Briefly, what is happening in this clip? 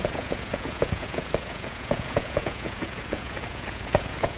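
Hoofbeats of a galloping horse: quick, irregular sharp clops, some louder than others, over the steady hiss and low hum of an old film soundtrack.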